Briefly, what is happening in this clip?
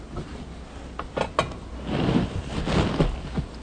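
Communion vessels being cleansed at the altar after communion: light clinks of chalice and paten and soft rustling.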